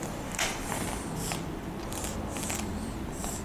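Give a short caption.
Dry-erase marker drawing on a whiteboard: a series of short, scratchy strokes.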